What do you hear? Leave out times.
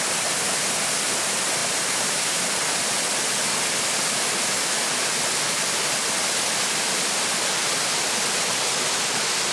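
Waterfall cascading down rock into a pool.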